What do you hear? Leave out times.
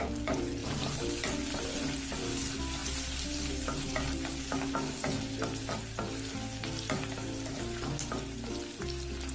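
Chopped garlic, ginger and green chillies sizzling in hot oil in an aluminium kadai, with a steady high hiss. A spatula stirs them, knocking sharply against the pan a handful of times.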